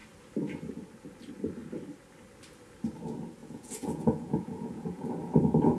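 Handling noise from a microphone and its stand being adjusted by hand: irregular dull bumps and rubbing with a few sharp clicks, growing busier and loudest near the end.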